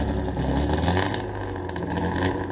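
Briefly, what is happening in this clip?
BMW E36 sedan's engine running through a newly fitted Varex valved exhaust with twin tailpipes.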